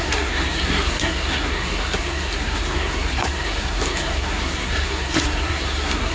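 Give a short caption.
Car engine idling, a steady low hum heard from inside the cabin.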